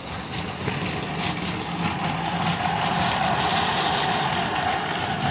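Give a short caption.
Battery-powered Lego City trains with Powered Up motors running on plastic track.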